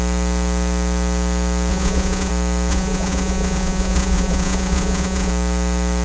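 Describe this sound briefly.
Steady electrical mains hum with a stack of buzzy overtones and faint hiss, unchanging throughout.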